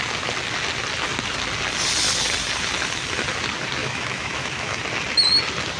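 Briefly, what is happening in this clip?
Steady hiss of rain falling on wet ground.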